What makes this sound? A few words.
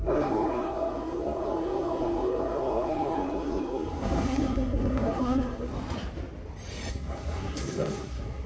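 freight train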